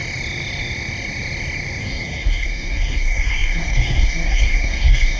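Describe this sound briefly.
Evening chorus of crickets and other insects.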